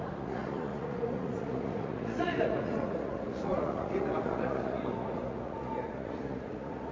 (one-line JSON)
{"title": "tondate.de: deutsches museum, halle", "date": "2011-02-25 15:09:00", "description": "halle mit flugzeugen, oben", "latitude": "48.13", "longitude": "11.58", "altitude": "524", "timezone": "Europe/Berlin"}